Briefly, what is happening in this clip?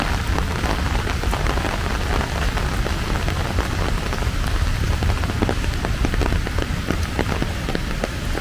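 Steady rain falling, a dense patter of drops over a low rumble.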